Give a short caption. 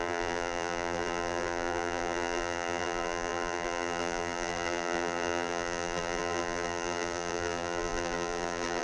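Airbus A330 twin-engine airliner's turbofan engines at low taxi power as it rolls past, a steady whine with a few high steady tones.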